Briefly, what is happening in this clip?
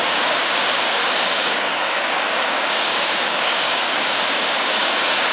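Girmal Falls' two cascades plunging into the pool below: a steady, even rush of falling water.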